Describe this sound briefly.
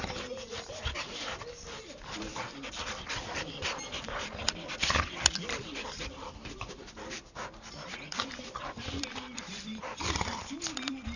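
Golden retrievers play-wrestling at close range: panting, with the rustle and scuffle of fur and bedding.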